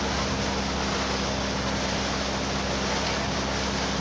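Passenger boat under way: the engine's steady hum under the rush of churning wake water and wind.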